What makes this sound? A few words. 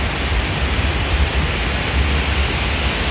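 running water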